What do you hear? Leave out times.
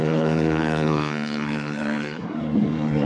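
Racing motorcycle engines running at high revs as bikes pass on a track, their pitch climbing and dropping several times through gear changes.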